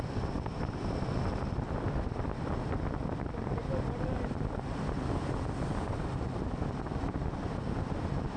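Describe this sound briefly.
Steady wind rush buffeting the microphone over a Royal Enfield motorcycle's engine and exhaust while riding at road speed.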